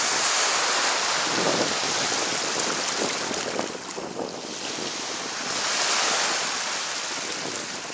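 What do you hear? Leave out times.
Small sea waves breaking and washing onto the shore.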